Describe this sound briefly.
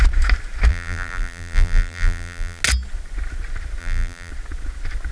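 Mountain bike ridden fast downhill over a rocky trail: the tyres run over loose stone and the bike rattles and knocks with many short clicks, over a steady rumble of wind on the microphone.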